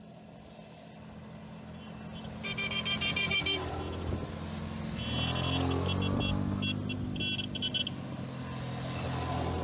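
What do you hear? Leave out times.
ATV (quad bike) engines running as the quads ride a dirt track.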